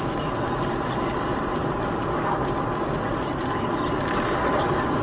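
Steady, loud engine and road noise of a moving vehicle, heard from inside its cab, with no sudden events.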